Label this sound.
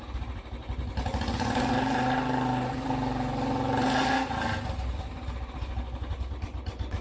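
motorcycle engine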